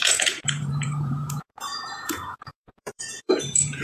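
A few small clicks and clinks of plastic sunglasses being handled and put on: a quick cluster in the first half-second and a couple more near the end, with a faint low hum in between.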